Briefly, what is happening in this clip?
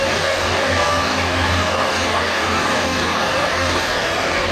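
1998 Honda Acty kei truck's small three-cylinder engine idling steadily, under an even hiss.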